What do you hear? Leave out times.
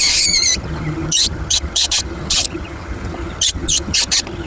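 Mosquitoes whining around the microphone.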